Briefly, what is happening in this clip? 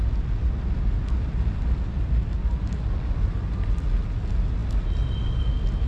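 Steady low rumble of wind buffeting the microphone and tyres rolling on pavement while riding a Lime electric scooter, with a few light clicks from bumps in the path.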